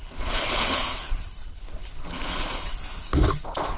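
Rustling and footsteps of a hand-held camera being carried, over a low rumble, with a sharp knock a little past three seconds and a lighter click just after.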